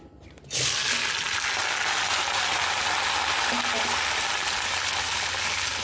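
Boiled green jackfruit and potato pieces dropped into hot oil in a wok and sizzling: a light knock at the start, then a sudden loud hiss about half a second in that goes on steadily, easing slightly.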